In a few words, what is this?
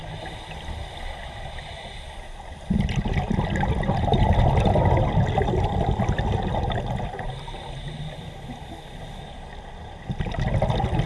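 scuba regulator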